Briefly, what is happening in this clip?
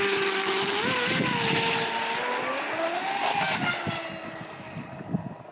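Radio-controlled catamaran speedboat running fast across the water.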